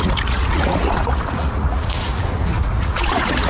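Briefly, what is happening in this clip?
Wooden Greenland paddle strokes on a stand-up paddle board: the blade dips and pulls through lake water.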